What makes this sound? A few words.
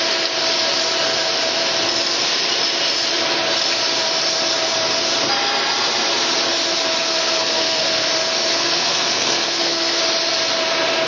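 drilling machine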